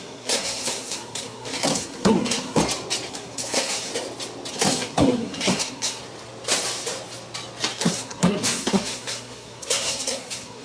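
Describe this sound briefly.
Large industrial press, rated at 200 tons, cycling.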